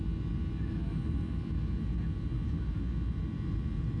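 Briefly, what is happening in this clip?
Boeing 737-800's CFM56-7B turbofan engines at takeoff thrust during the takeoff roll, heard inside the cabin: a loud, steady roar and runway rumble with a faint steady whine above it.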